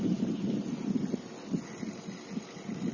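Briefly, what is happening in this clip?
Wind buffeting the microphone of a phone carried on a moving bicycle: an uneven rumble that surges and dips.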